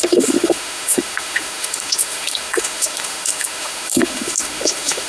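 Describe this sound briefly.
Close-miked mouth sounds of someone eating ice cream: many short, wet clicks and smacks scattered throughout, with a few longer, lower mouth sounds in between.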